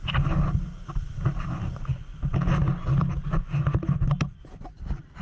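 Handling noise from a handheld camera swung about while walking: rubbing and knocking on the microphone over a heavy low rumble, which thins out about four seconds in.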